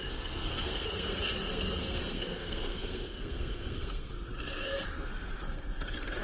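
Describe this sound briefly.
Kawasaki KDX250 two-stroke single-cylinder dirt bike engine under way, its pitch climbing several times as the throttle is opened and dropping back between, over a heavy low rumble of wind on the microphone.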